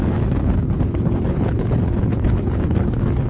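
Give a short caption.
Harley-Davidson V-twin motorcycle under way, its engine running under heavy wind and road rush.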